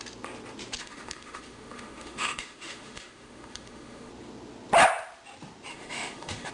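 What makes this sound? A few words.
dog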